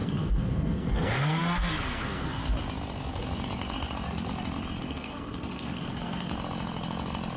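Husqvarna two-stroke chainsaw revved once, its pitch rising and falling about a second in, then running steadily. A few low thumps come near the start.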